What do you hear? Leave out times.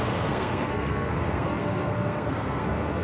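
Steady outdoor city noise, an even roar of traffic, with no distinct events.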